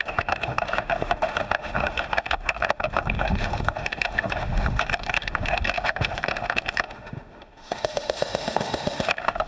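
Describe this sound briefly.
Airsoft electric rifle (AEG) firing full-auto.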